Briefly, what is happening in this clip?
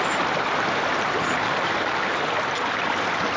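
Shallow river running over a stony bed, a steady babble of water. A few light clicks and taps are scattered through it.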